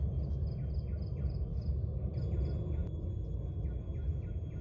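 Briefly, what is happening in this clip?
Forest birds chirping in short repeated calls over a steady high-pitched insect drone.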